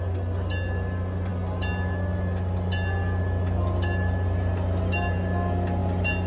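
EMD FL9 diesel-electric locomotive arriving at low speed, its two-stroke EMD diesel running with a steady low rumble that grows a little louder as it approaches. Its bell rings about once a second over the engine.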